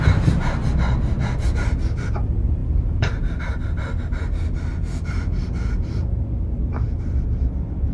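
A frightened boy's rapid, shallow panting breaths, quick and uneven, breaking off about two seconds in and again about six seconds in.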